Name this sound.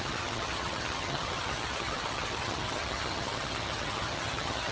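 hiss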